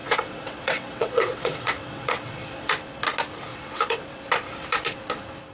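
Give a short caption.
A spoon tapping and scraping against a plastic blender jar while thick mango ice cream mixture is scraped out of it.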